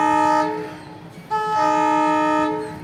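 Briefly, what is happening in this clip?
Indian Railways locomotive air horn, heard from an approaching train.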